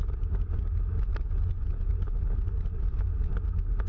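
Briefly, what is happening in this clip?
Steady low rumble of a Quest velomobile rolling along a rural alley: tyre and road noise carried through its shell, with occasional light ticks scattered through it.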